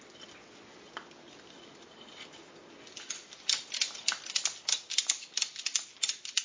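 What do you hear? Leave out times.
Small tools and parts being handled on a workbench.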